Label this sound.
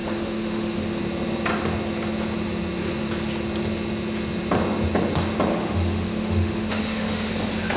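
hum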